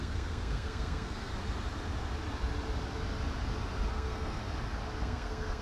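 South West Trains Siemens Desiro electric multiple unit running past: a steady low rumble of wheels on rail with a faint steady whine above it.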